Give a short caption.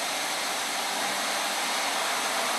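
WAG-9 electric locomotive's air compressor running.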